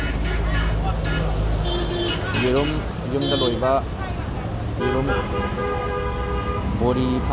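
A vehicle horn honking one steady note for about two seconds, roughly four and a half seconds in, over people talking in a busy market street.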